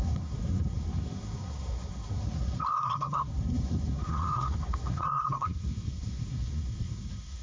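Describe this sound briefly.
Wind buffeting the microphone in a steady low rumble.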